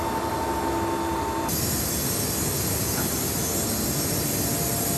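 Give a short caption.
Jet aircraft engines running: a steady rush with a high whine.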